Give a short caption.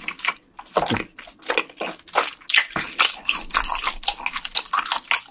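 Close-miked chewing of raw Korean Hanwoo beef: a steady stream of quick wet clicks, lip smacks and squishes as the meat is bitten and chewed.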